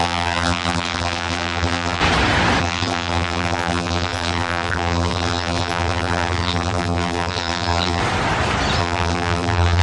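Steady outdoor background noise with scattered faint bird chirps.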